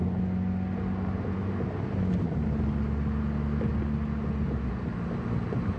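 Car engine and road noise inside the cabin while driving, a steady low hum whose engine note shifts pitch about two seconds in and again a couple of seconds later. It cuts off suddenly near the end.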